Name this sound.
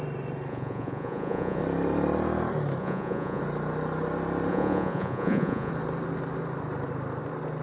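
motorcycle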